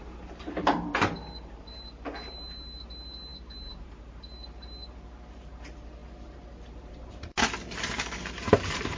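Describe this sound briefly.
Kitchen food-prep handling sounds: parchment paper rustling and light knocks as sausages and cubed sweet potato are laid into a wire air-fryer basket.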